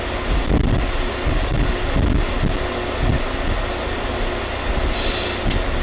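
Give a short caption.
Steady low fan-like hum of a small room, with a few short hissing sounds as a rolled joint is lit and drawn on and smoke is exhaled.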